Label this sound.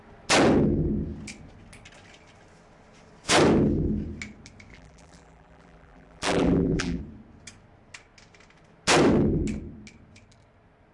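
rifle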